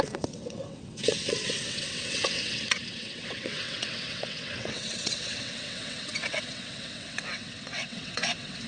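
Marinated fish pieces spooned off a steel plate into hot oil and masala in a pot: a sudden loud sizzle starts about a second in as the fish hits the oil and keeps going, with the spoon clicking against the plate now and then.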